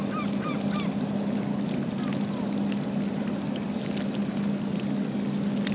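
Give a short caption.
Small geothermal vents in wet ground bubbling and crackling, with scattered small pops.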